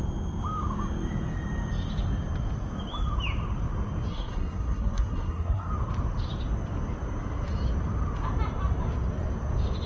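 Birds calling at intervals: short hooked notes, some lower and some higher-pitched, repeating every second or two over a steady low rumble.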